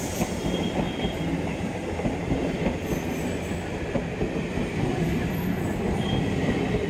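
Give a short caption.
EMU local train approaching and running past close by.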